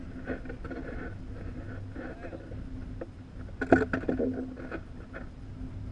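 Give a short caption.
Footsteps crunching and scraping on crusty snow and ice close by.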